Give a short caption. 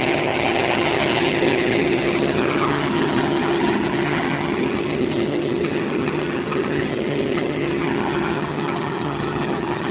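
Truck-mounted borewell drilling rig running steadily.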